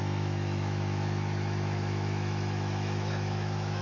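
ATV engine running hard at road speed, a loud steady drone held at one pitch.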